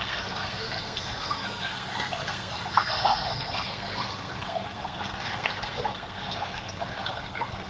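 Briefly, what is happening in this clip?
Water trickling and gurgling over stones in a small stream, with irregular louder gurgles now and then. A faint low hum lies underneath.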